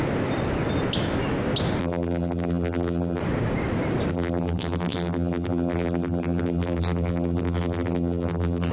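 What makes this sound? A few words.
songbird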